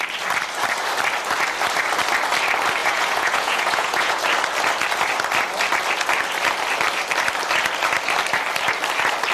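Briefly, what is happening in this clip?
Audience applauding steadily after a lecture.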